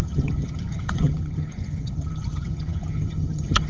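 Bass boat afloat with a steady low hum aboard, broken by a few dull thumps on the hull or deck about half a second, a second, and three seconds in, and a sharp click near the end.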